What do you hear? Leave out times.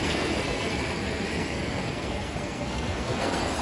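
Sea water washing and lapping, with wind on the microphone; the wash swells and eases a couple of times.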